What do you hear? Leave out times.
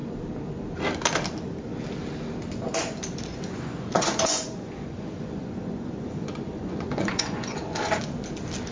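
Magnetic corner clamps being pulled off a glued plastic model building and set down: scattered sharp clicks and clinks of metal and plastic, about a dozen.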